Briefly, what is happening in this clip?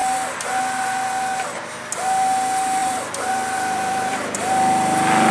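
Mimaki GP-604 direct-to-garment printer printing, its print-head carriage sweeping back and forth across a t-shirt.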